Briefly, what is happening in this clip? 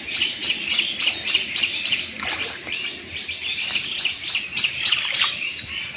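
Several birds chirping and calling all through, with quick runs of short, high repeated notes, and a few brief knocks scattered in.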